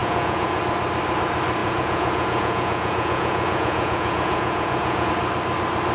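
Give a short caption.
Steady engine-room machinery din from other running engines nearby, a constant heavy hum with two steady whining tones over it. The Yanmar diesel under overhaul is itself stopped.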